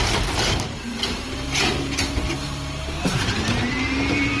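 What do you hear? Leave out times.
CNG rear-loading garbage truck idling.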